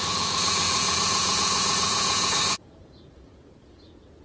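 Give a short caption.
Belt grinder running with a knife blade, clamped in an aluminium bevel jig, pressed against the belt: a loud, steady grinding hiss as the bevel is ground.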